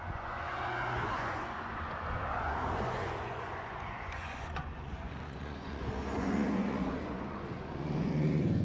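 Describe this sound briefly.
Rushing wind and road noise on a fast road-bike descent at up to about 50 mph.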